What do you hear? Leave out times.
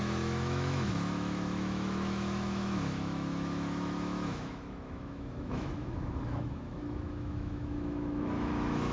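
Ford Mustang GT's 5.0 L Coyote V8 through a straight-piped MBRP cat-back exhaust, idling with a short blip of the throttle.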